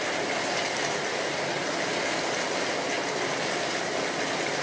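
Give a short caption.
Steady rain falling, an even, unbroken patter with no changes in level.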